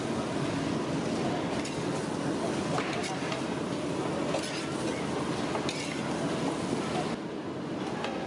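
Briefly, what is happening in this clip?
Metal spatula stirring and scraping fried fish pieces in a large iron kadai, with repeated clinks and scrapes of metal on the pan over a steady sizzle.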